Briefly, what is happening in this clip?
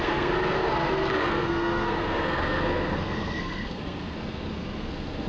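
SEPTA Silverliner IV electric multiple-unit commuter train pulling out of the station, its electric motors humming.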